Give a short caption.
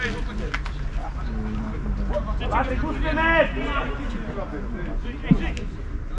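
Men shouting and calling at a distance across an open football pitch during play, in two bouts of calls, with a couple of brief low thumps in between.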